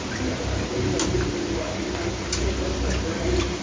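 Eating sounds of people eating rambutans: irregular small clicks and smacks from mouths and fruit, about half a dozen in four seconds, over a low murmur.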